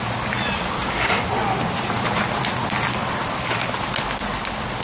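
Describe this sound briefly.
Damp split firewood burning in a fire ring, crackling with scattered sharp pops. Faint insects chirp steadily behind it.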